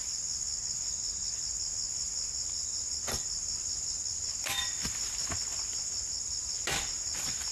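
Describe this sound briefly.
Steady high-pitched insect chorus.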